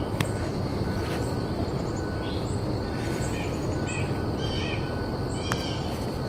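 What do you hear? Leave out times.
Woodland birds singing, many short chirps repeated over a steady outdoor hiss.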